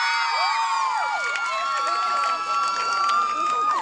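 Many young voices screaming and cheering together in long, high-pitched held cries, several overlapping with gliding pitches, which break off together just before the end.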